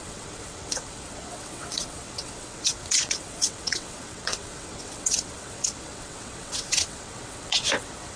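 Light crinkles and clicks from clear plastic food bags being handled and filled with fruit pieces: a scattering of short, sharp ticks, with a slightly heavier pair of taps near the end.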